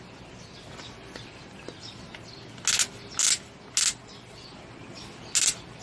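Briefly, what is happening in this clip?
The plastic torque-adjustment collar of a King Power X2002 16.8 V cordless drill clicking through its settings as it is turned by hand.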